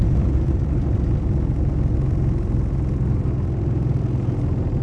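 Steady loud rumble inside an airliner's cabin as it rolls at speed down the runway on its takeoff run: jet engines at high power together with the wheels on the runway.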